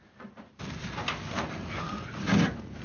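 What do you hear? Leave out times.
Ash firewood rounds being dragged across a pickup truck's bed and set down on a woodpile.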